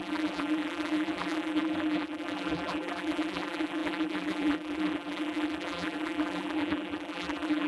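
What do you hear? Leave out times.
Shortwave AM reception on a Tecsun PL-310ET portable receiver tuned to 5970 kHz: a steady hiss of static with a constant low whistle running through it, typical of a heterodyne from an interfering carrier. No programme can be made out.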